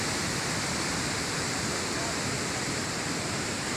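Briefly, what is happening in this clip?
Water gushing out of a lift-irrigation pipeline's circular delivery outlet and pouring over its rim into a concrete chamber, a loud steady rushing.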